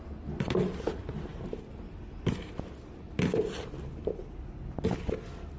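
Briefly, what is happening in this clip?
A spatula and a metal fork knocking and scraping against a plastic mixing bowl as half-cooked potato sticks are tossed in flour.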